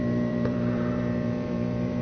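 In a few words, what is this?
mains hum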